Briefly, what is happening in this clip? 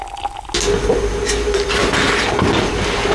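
Hot water trickling from a gooseneck kettle into a travel flask, its faint tone slowly rising as the flask fills.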